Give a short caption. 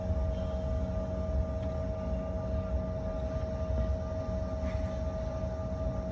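Cabin noise inside a Bombardier CRJ-700 regional jet taxiing on its GE CF34 turbofans at low power. A steady low rumble runs under a steady mid-pitched whine, with a fainter higher whine above it.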